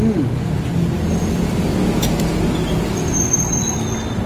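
Steady low hum of an engine running, like a vehicle idling nearby, with a couple of light clicks from a plastic sauce bottle being handled and capped.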